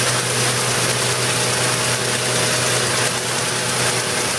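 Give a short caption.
Stripe Hog line-removal truck at work: its water-blasting head with vacuum recovery strips a painted lane line off asphalt. It makes a steady, loud rushing noise over the low drone of the truck's engine.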